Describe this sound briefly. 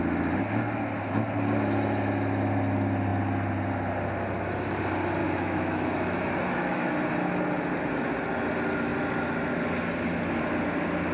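Diesel engine of a truck and trailer loaded with sawn timber, running under load as it passes, over tyre and road noise.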